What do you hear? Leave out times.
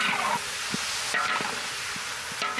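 Fish pieces stir-frying in a large iron wok with a steady sizzle.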